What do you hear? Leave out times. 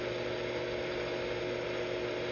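Shopsmith 10ER headstock, belt-driven by a Leeson 3/4 HP DC motor, running without load as its speed is turned down from top speed.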